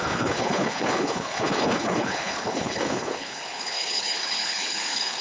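Jet aircraft engines running on an aircraft carrier's flight deck: a steady rushing noise with a thin, high whine, somewhat busier and louder during the first three seconds.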